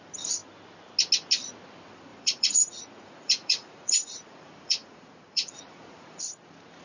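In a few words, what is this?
wren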